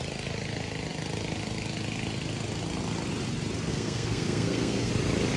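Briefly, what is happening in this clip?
A motor engine running continuously.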